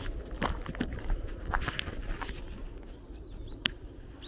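Footsteps through grass and fallen twigs, an irregular rustling and crunching that thins out after about three seconds. Faint bird chirps come in during the second half, with a single sharp snap near the end.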